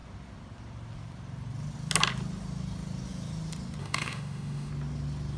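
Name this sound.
vehicle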